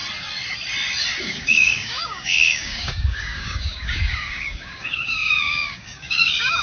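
A mixed flock of gulls calling: many harsh, overlapping calls, some short and falling in pitch, others held longer. A low rumble comes through about halfway.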